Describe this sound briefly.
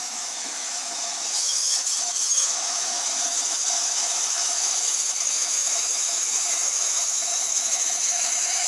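Steady steam hiss from LNER A4 locomotive 60007 Sir Nigel Gresley as it passes slowly beneath a footbridge.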